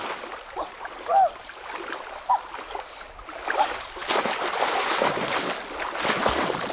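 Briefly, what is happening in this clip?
Water splashing as a person wades and crawls through a shallow river with their hands in the water, over the steady rush of the current.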